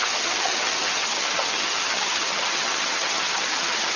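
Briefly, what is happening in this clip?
A small waterfall pouring over rock into a pool, with the stream rushing among boulders below: a steady, unbroken hiss of falling and running water.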